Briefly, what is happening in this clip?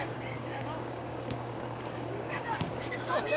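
A few scattered, distant shouts from soccer players and sideline spectators.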